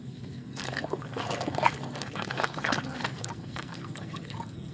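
Hand splashing and sloshing in a basin of muddy water while washing a toy: irregular splashes starting about a second in and lasting about two seconds, then quieter water movement.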